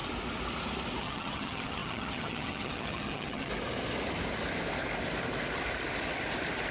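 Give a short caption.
Small forest stream splashing over branches and debris in a low cascade.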